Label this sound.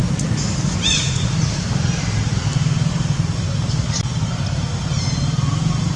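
birds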